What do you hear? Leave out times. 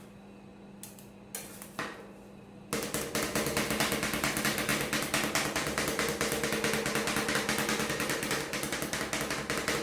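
Steel spatulas striking and scraping a frozen stainless-steel ice-cream roll plate as ice cream mix is chopped and worked while it freezes. For most of the time there are separate taps and clicks over a steady low hum.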